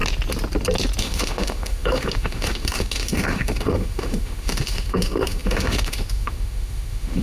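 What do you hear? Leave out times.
A trapped bobcat thrashing against a catch pole in dry grass and brush.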